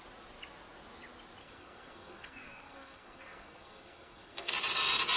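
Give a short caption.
Experimental noise-art sound: a low hiss with faint scattered chirps and ticks.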